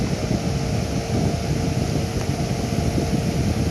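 Steady low rumbling background noise with a faint steady hum, and no speech.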